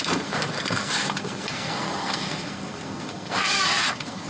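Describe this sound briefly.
Objects being handled by hand inside a car cabin: scattered light clicks and knocks.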